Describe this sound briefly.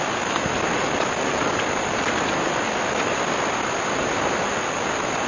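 Ocean surf breaking on the beach as a steady, even wash, with a faint high-pitched whine running steadily through it.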